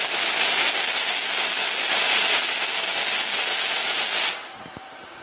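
Firepower FP-200 MIG welder running .030 flux-core wire: the arc gives a steady, dense crackle and sizzle that stops abruptly about four seconds in, followed by a couple of small clicks.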